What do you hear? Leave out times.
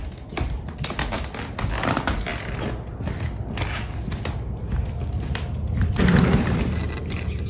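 A small chihuahua's claws clicking and tapping in quick, irregular steps on a wooden ramp and hardwood floor.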